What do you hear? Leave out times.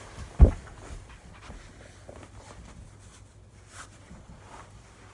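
Rustling of a cloth bandage sling as it is pulled off.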